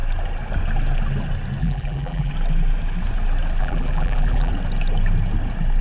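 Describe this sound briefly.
Underwater sound of scuba divers breathing through their regulators, a steady bubbling, gurgling rumble of exhaled air that swells and eases irregularly.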